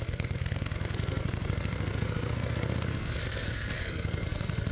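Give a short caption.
Harley-Davidson Shovelhead air-cooled V-twin engine running steadily as the motorcycle is ridden, heard from the rider's position.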